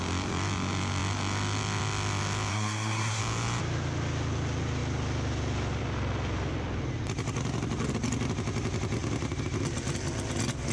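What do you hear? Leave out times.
Racing lawn mower's engine heard from on board, running hard, its pitch rising and falling as it accelerates and backs off, with several abrupt changes in the sound.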